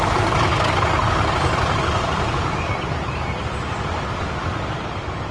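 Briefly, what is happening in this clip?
A train passing close by.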